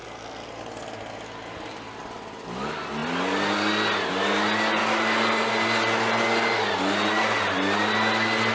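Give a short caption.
Husqvarna 130BT backpack leaf blower's two-stroke engine idling steadily.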